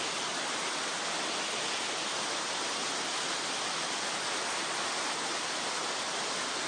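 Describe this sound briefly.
Mountain stream rushing down partly frozen waterfalls: a steady, even rush of water.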